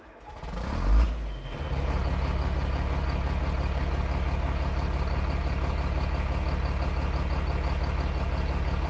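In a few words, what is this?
engine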